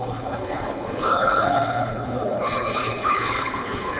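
Raised voices calling and shouting in a large echoing hall, with one long high-pitched shout in the second half, over a steady low hum.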